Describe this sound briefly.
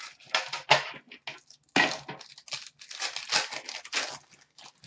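Plastic wrapper of a hockey card pack being torn open and crinkled by hand, in a run of short, irregular rustling tears.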